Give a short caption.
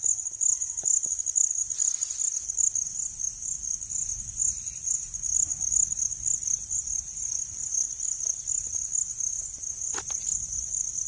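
Insects trilling steadily, a high-pitched pulsing chirr that runs on without a break.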